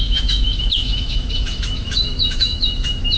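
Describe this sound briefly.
Birds calling.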